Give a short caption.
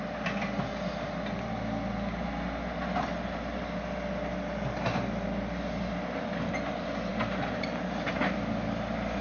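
Excavator's diesel engine running steadily, with a handful of brief knocks over it.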